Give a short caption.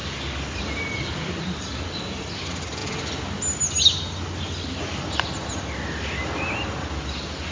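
Steady low background hum.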